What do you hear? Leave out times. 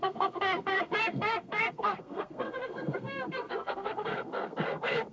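Chicken hens clucking in a dense, continuous run of short clucks.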